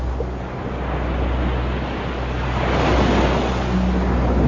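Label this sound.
ocean waves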